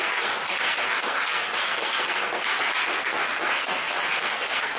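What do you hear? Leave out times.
Audience applauding: dense clapping that starts suddenly and holds steady.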